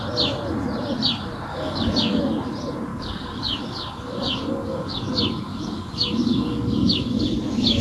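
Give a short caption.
Outdoor birdsong.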